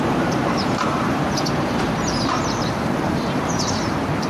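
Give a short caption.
A flock of Japanese pied wagtails (white wagtails) calling to one another as they settle into a communal roost in an evergreen oak. The calls are many short, high, falling notes in quick succession, over a steady hum of traffic.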